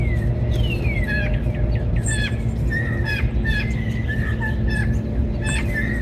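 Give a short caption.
Small songbirds at a feeder chirping and calling throughout, mostly quick downward-sliding chirps and short clipped notes, several birds overlapping. Under them runs a steady low hum.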